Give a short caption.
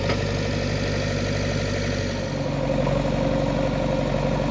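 JCB 3DX backhoe loader's diesel engine running steadily while the backhoe arm digs.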